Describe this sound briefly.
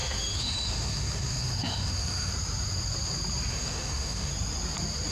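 Steady, high-pitched chorus of insects, holding two constant tones.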